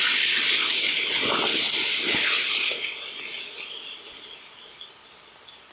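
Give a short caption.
Bucket of water poured onto a hot campfire: the coals hiss loudly as the water flashes to steam.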